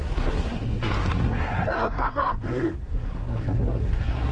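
Wind buffeting the camera microphone and mountain-bike tyres rumbling over a dirt trail at speed, a steady rushing noise with heavy low rumble.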